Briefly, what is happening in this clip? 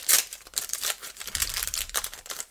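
Wrapper of a 1990/91 Pro Set football trading-card pack being torn open and peeled back by hand: a run of sharp crinkles and crackles.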